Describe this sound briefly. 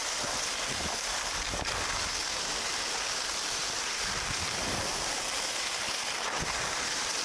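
Steady rushing noise of wind over the microphone of a camera carried by a downhill skier, mixed with the hiss of skis sliding over packed snow.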